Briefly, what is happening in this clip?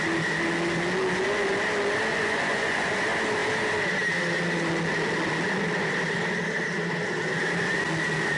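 Dirt modified race car engine under racing load, heard from inside the cockpit: loud and continuous, its pitch climbing and falling several times as the driver gets on and off the throttle.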